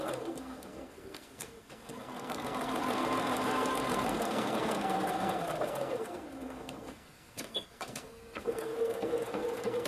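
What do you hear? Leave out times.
Electric sewing machine stitching a hem.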